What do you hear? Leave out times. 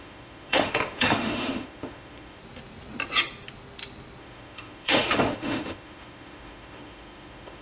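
A steel combination square and scribe worked over a flat steel plate while marking out hole positions.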